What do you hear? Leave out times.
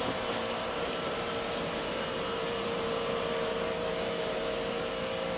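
Electric pressure washer running with a steady motor hum and the hiss of the spray jet hitting the dirt bike.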